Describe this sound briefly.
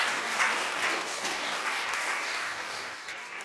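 Audience applauding, many hands clapping together.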